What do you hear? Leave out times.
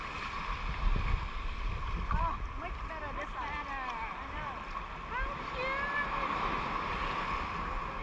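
Shallow sea water lapping and sloshing around a camera held at the waterline, with a steady low rumble of water and wind on the microphone and faint distant voices.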